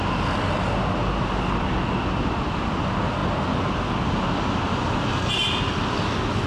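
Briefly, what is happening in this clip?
Steady road-traffic noise.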